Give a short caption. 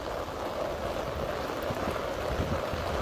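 Steady rushing noise of rain and floodwater across a flooded car park, with an uneven low rumble underneath.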